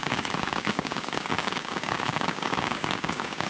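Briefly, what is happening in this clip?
Steady rain falling, with many drops pattering on camping tarps overhead.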